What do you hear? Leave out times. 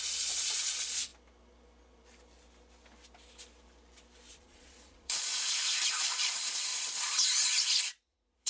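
Compressed-air blow gun blasting chips out of a freshly tapped hole.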